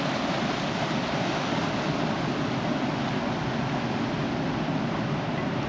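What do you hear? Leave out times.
Waves breaking on a beach: a steady, even rush of surf.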